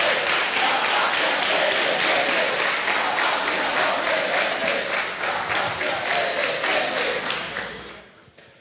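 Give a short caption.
A large crowd of deputies applauding in an assembly chamber.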